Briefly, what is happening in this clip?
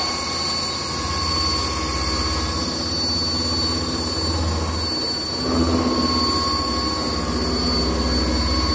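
Toshiba CNC horizontal boring mill's spindle running with its cutter milling pockets in a metal part: a steady machining whine with several constant high tones over a low hum that swells and fades.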